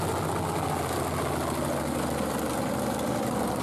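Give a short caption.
Wright nine-cylinder radial aero engine running steadily on a test stand, turning its propeller.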